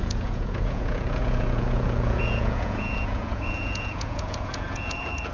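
Layered military-base ambience: a low, steady rumble of vehicle engines under many sharp clicks. From halfway through come short and long high-pitched beeps at one pitch in an irregular pattern.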